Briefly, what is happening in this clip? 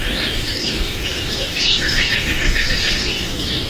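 Small birds chirping and trilling, many short calls and quick trills overlapping, over a steady background hiss.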